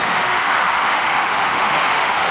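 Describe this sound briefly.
Steady motorway traffic noise from lorries and cars driving along the carriageway: a continuous hiss of tyres on the road with engine noise under it, no single vehicle standing out.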